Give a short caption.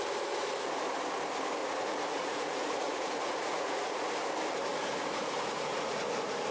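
Passenger train running, heard from inside the carriage: a steady rumble and drone with a held tone.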